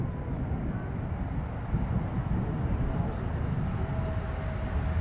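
Airbus A330-200's Rolls-Royce Trent 700 jet engines heard from a distance as the airliner rolls out on the runway after landing: a steady low rumble that grows louder about two seconds in, with a steady whine joining near the end.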